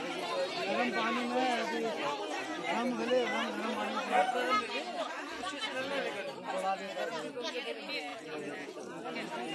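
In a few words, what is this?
crowd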